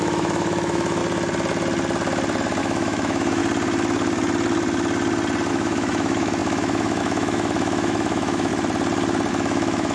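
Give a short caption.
Old 8 hp single-cylinder diesel engine running steadily, driving a rice mill by a flat belt, with the mill running along with it.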